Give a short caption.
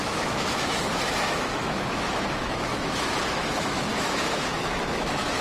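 Norfolk Southern freight train's locomotive horn sounds a series of blasts at the crossing.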